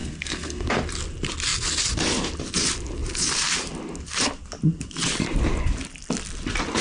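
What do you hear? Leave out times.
A knife skinning a wild hog.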